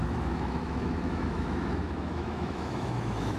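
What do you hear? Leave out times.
KAMAZ 53213 truck crane's V8 diesel engine running steadily at low speed, with street traffic passing.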